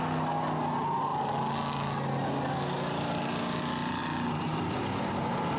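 Cruiser-class race car engines running on the track: a steady, loud engine drone whose pitch shifts slowly as the cars go round.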